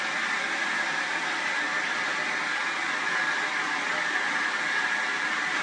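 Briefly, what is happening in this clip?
Richmond hydraulic elevator power unit during the car's descent: oil rushing back through the lowering valve into the reservoir tank, a steady loud hiss.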